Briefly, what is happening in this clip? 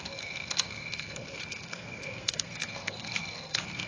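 Campfire crackling in irregular sharp snaps, over a steady background of night chirping.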